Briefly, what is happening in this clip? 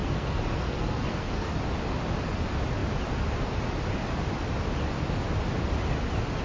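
Steady outdoor nature ambience: an even, unbroken rushing noise with no distinct calls or events.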